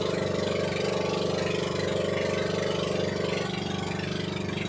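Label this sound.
boat engine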